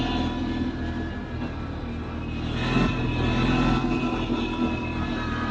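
CFMoto CForce 800 ATV's V-twin engine running, getting louder about halfway through.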